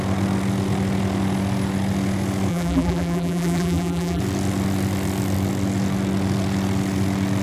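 Steady engine drone with a constant low hum, unchanging in pitch and loudness.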